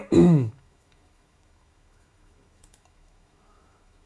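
A man coughs twice in quick succession, then a few faint computer-mouse clicks in a quiet room.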